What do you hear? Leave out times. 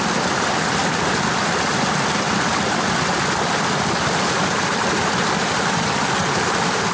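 Partly frozen river running steadily: an even, unbroken rush of flowing water.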